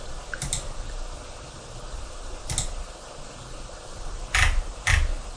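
A computer mouse clicking about six times at irregular intervals, the two loudest clicks about half a second apart near the end, over faint room hiss.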